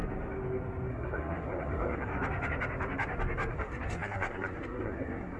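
German shepherd panting steadily with its mouth open, with a run of light clicks from about halfway through.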